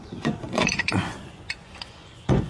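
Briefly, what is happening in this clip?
Scattered metal clicks and clanks of a small pipe wrench being handled and fitted onto a seized Briggs & Stratton 3 hp engine.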